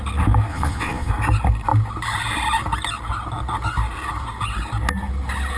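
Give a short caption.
Water rushing and splashing at the bow of a boat motoring at about five knots, over a steady low rumble.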